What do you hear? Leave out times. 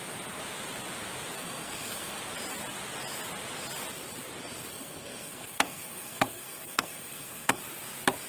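River water rushing steadily.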